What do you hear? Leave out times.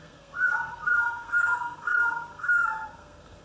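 A series of clear whistled notes: a few single notes stepping down in pitch.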